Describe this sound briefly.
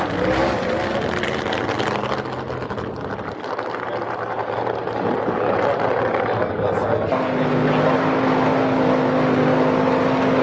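Drag-racing cars' V8 engines running hard down the strip, loud throughout.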